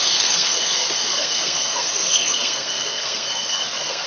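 Scroll saw running with its fine blade cutting a thin wooden panel: a steady high hiss with a thin whine over it.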